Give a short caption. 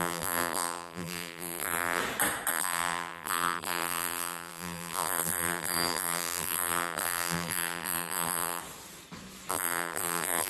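Plastic table tennis balls bouncing repeatedly. Each run of quick clicks speeds up and dies away as a ball settles, and one run follows another.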